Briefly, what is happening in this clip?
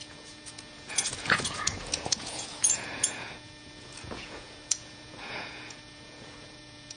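Small dog moving about close up.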